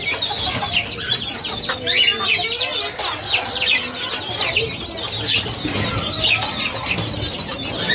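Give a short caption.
Cockatiels chirping and calling over and over.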